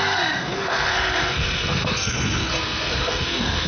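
Small electric motors and plastic gearboxes of a Huina remote-control excavator whining as the boom and bucket move, the whine stopping and restarting as the motions change, with scattered clicks. About two seconds in comes a brief, loud, high-pitched squeal.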